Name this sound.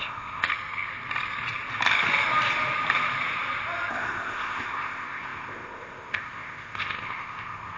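ice skates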